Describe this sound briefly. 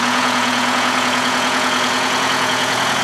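Diesel semi-truck engine running at low revs while the cabover prime mover slowly pulls an empty low-loader trailer.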